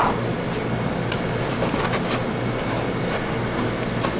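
Aluminium chiffon-cake tube pans knocking and clicking lightly against each other and a metal sheet tray as they are handled, a few scattered taps with the two sharpest near the end, over a steady kitchen hum.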